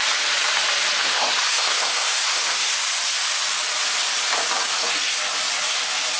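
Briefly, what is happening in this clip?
Stir-fry of greens in a wok over a high gas flame.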